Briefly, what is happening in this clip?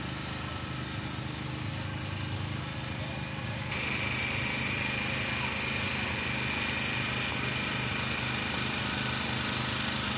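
A small motor running with a steady, even drone: a low hum that holds its pitch throughout.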